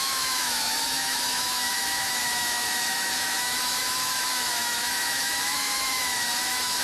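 FPV racing quadcopter's electric motors and propellers buzzing loudly, the pitch wavering up and down with the throttle and dipping briefly near the end.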